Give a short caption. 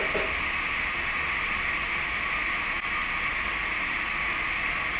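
Steady hiss of background room noise.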